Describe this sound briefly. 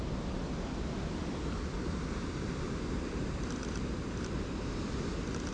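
Heavy surf breaking on a rocky shore, with wind buffeting the microphone.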